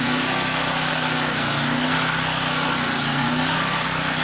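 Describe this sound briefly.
Engine of a portable bandsaw sawmill running steadily.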